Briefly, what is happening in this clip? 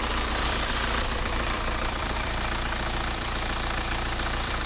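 BMW N47D20 four-cylinder diesel idling, in several clips cut together.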